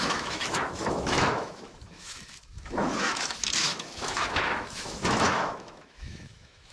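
Rusty corrugated sheet-metal roofing being lifted and flipped by hand, the sheets scraping and rattling against one another in several separate bouts.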